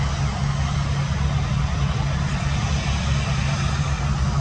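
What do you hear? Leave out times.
Airliner engines running: a steady low rumble with a low hum.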